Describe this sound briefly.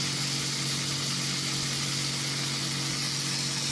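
Zhonglian Sky Star mini ceiling fan motor humming while it drives a Lego gearbox and model fan, which whir.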